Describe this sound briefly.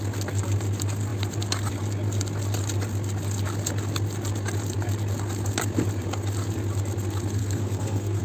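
Plastic spoon stirring and mashing a soft potato fritter mixture in a stainless steel bowl: soft wet patter with scattered light clicks of the spoon against the bowl.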